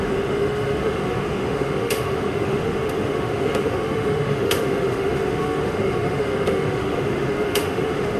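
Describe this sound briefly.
Jewellery laser welder pulsing while gold ring claws are retipped with fine wire.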